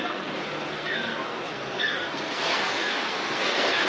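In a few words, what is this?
waves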